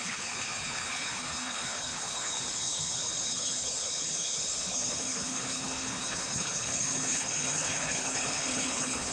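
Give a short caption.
HO-scale 0-6-0 model steam locomotive running on track, its small electric motor making a steady, noisy high whine. The owner puts the noise down to the motor itself.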